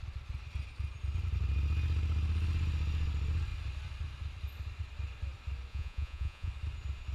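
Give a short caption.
Ducati motorcycle engine running at low speed with a low, pulsing beat.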